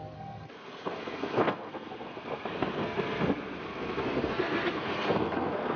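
Wind buffeting the microphone of a camera held by a rider on a moving motor scooter, a loud rushing noise that cuts in under a second in and carries on steadily, with the scooter's road noise mixed in.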